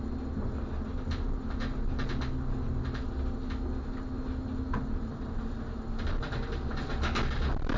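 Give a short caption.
Trolleybus moving slowly, heard from inside the cab: a steady hum over a low running rumble.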